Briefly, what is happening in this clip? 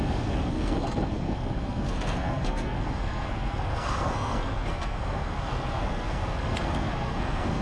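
Steady rush of riding noise and passing city road traffic heard from a moving bicycle.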